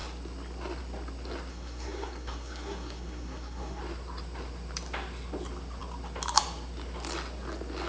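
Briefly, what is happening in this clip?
Crispy fried crackers (bánh chiên giòn) being bitten and chewed.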